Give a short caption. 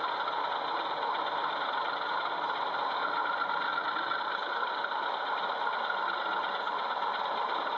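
Steady diesel engine sound from a sound-fitted model diesel locomotive, running evenly.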